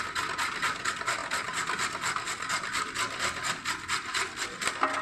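Red carrots being grated by hand on a stainless steel box grater: quick, even rasping strokes, four or five a second.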